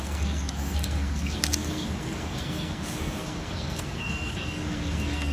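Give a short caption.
A white-tailed deer feeding off the ground at close range, with scattered sharp crunches and clicks of it chewing corn over a steady low hum.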